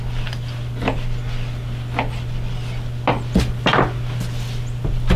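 Knife slicing a venison roast into steaks on a plastic cutting board, the blade knocking on the board with each cut. The knocks come about once a second, with three in quick succession about halfway through.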